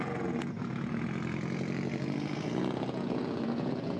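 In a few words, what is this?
car engine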